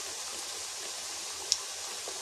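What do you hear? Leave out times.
Batter-coated potato fries deep-frying in hot oil.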